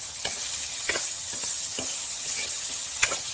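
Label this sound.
frying food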